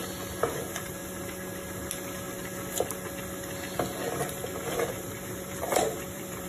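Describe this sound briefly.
Bacon frying in a pan on a gas hob, a loud, steady sizzle with a few knocks of a utensil.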